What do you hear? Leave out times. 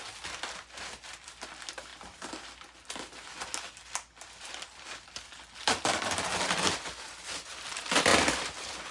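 Heavy plastic bubble wrap crinkling and crackling as it is cut and pulled away by hand.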